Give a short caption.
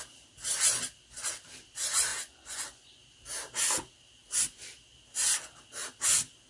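Permanent-marker tip drawing on paper.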